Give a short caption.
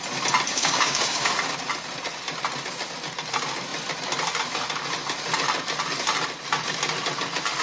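Coin counting and sorting machine running, with a continuous stream of coins clinking and rattling through it.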